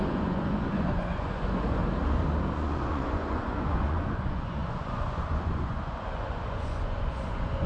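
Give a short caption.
City road traffic: cars and buses driving past, engine and tyre noise over a steady low rumble.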